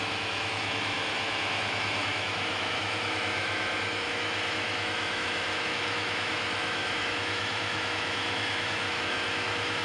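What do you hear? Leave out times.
Yanmar marine diesel engine running steadily. First it is a deep hum heard through the boat.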